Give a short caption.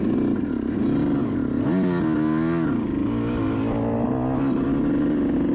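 2018 Yamaha YZ125's 125cc single-cylinder two-stroke engine under throttle while riding: a few short blips.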